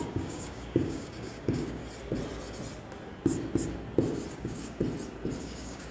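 Marker pen writing on a whiteboard: a string of about ten short strokes and taps as words are written out.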